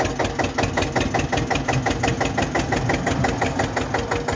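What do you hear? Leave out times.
Tractor engine running under load as it pulls a tine cultivator between sugarcane rows.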